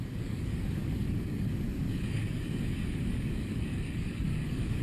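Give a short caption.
Wind buffeting the microphone: a steady, gusty low rumble.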